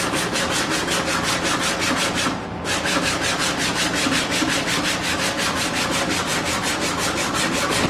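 Sandpaper on a small block rubbed quickly back and forth by hand along the figured maple side of an octave mandolin body, about five strokes a second with a brief pause about two seconds in. The sanding is working out the scratch lines left by the coarser grit.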